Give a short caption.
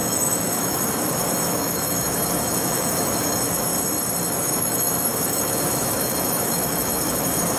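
Taiwan Railways EMU500 electric train sound.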